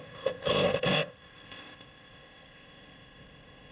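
Four quick knocks and scrapes of OSB boards bumping and rubbing against each other as they are fitted by hand, all within the first second or so, the third and fourth longer and the loudest.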